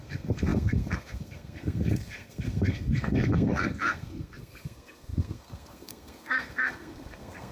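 Domestic ducks and geese calling in short repeated quacks and honks, with a loud double call about six and a half seconds in.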